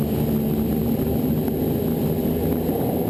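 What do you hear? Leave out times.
Sport motorcycle engines running at low speed, their pitch rising and falling with the throttle, in a concrete parking garage.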